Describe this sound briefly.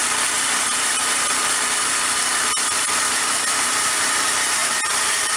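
Belt-driven wood table saw, slowed to half speed, with a carbide blade cutting through 1/4-inch steel plate.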